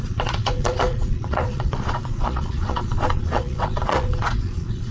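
Irregular sharp metallic clicks and taps of small screws and a screwdriver against the sheet-metal case of an SWR/watt meter as its bottom screws are taken out, some with a short ring. The loudest come about a second in and again near four seconds.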